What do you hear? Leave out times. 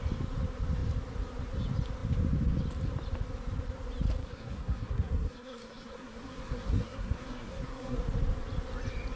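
A colony of honeybees buzzing around an open hive, a steady hum.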